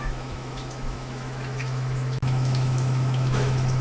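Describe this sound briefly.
Maida-dough kolom pitha deep-frying in hot oil in a pan, with light scattered crackles and pops from the bubbling oil.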